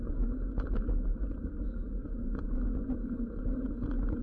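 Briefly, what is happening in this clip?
Mountain bike riding down a dirt singletrack: a steady rumble of tyres and motion on the trail, with scattered clicks and rattles from bumps.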